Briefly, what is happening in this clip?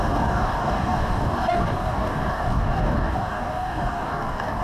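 Pedego City Commuter electric bike on the move.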